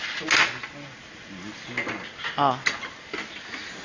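Metal clinks of pliers working on a 3D printer's X-axis rod and carriage: one sharp click about half a second in, then a few lighter taps.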